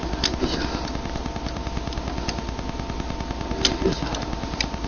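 Honda VFR1200X Crosstourer's V4 engine running at low revs with an even low throb, with a few faint scattered clicks over it.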